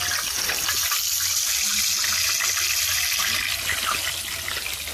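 Breaded whole mojarra frying in a wide pan of hot oil: a steady sizzling hiss with crackles, swelling louder about a second in and easing off again a couple of seconds later.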